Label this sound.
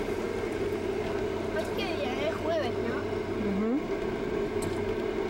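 engine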